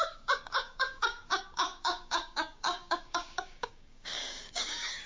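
A person laughing in a long, even run of short 'ha' pulses, about four a second, stopping about four seconds in.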